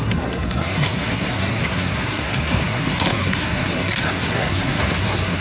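Steady low rumble of an airport apron shuttle bus driving across the tarmac, heard from inside, with a few sharp clicks or rattles about three and four seconds in.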